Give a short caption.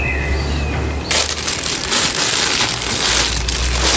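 Plastic packaging crinkling and rustling in the hands as a poly mailer is pulled open and items in clear plastic bags are unwrapped.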